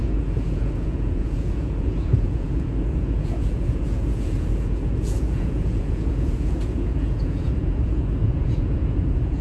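ES2G electric multiple unit running, heard from on board as a steady low rumble, with a single short click about two seconds in.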